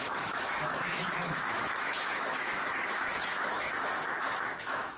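Audience applauding steadily, the clapping fading out about five seconds in.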